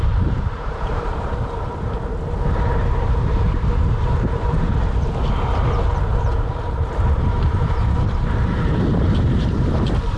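Wind buffeting the microphone of a camera carried on a moving bicycle: a loud, steady, gusty rumble.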